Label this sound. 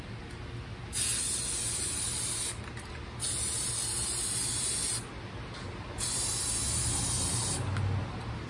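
spray paint can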